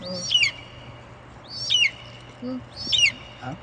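A bird calling three times, a little over a second apart, each a quick sharp high note sweeping downward.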